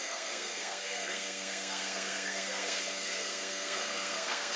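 Vacuum forming machine running with a steady rushing noise as a plastic sheet is formed into helmet peaks; a low steady hum comes in about a second in.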